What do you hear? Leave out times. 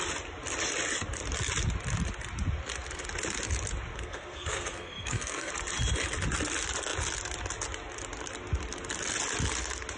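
Clear plastic bags crinkling and rustling as bagged plastic model-kit runners are lifted and handled, with occasional soft knocks against the cardboard box.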